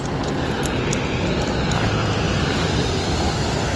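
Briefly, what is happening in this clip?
A vehicle passing.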